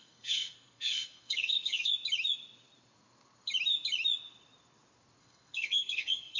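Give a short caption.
Northern mockingbird singing at night, running through a string of different phrases and repeating each several times before switching. First come separate single notes.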